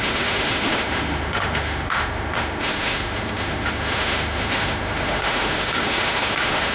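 A plastic garment bag crinkling and clothes rustling as they are picked up and handled, with scattered soft knocks; the sharpest is about one and a half seconds in, over a faint low hum.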